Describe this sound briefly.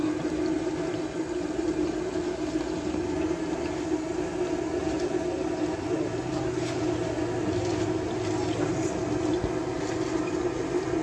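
Chicken seekh kebabs deep-frying in a wide pan of hot oil: steady sizzling and bubbling, over a steady hum.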